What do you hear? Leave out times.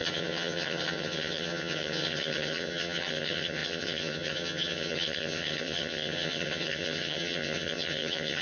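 Underwater noise picked up by a camera lowered into the bay.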